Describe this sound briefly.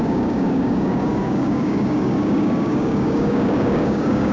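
Quad bike (ATV) engine running while riding.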